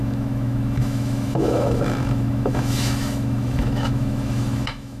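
Plastic vertebra models being handled and set down on a tabletop: a few light knocks and a short rustle of handling. A steady low hum runs underneath and cuts off abruptly near the end.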